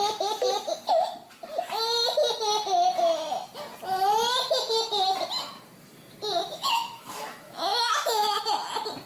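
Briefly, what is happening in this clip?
A baby laughing in several bouts of high-pitched, pulsing laughter, with short pauses between them.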